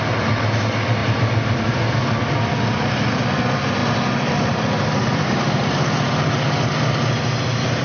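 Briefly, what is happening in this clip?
Diesel locomotive of a heavy freight train running steadily, its engine drone continuous.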